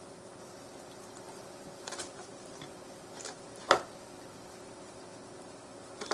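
Siamese cat biting and batting at an empty box: a few short scuffs and taps, the loudest about four seconds in and a quick double one near the end.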